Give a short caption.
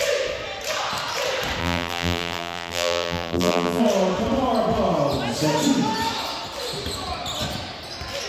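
A basketball being dribbled on a hardwood gym floor, with sharp bounces echoing in a large hall.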